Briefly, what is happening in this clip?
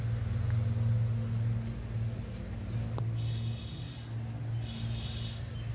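A steady low mechanical hum, like a motor running.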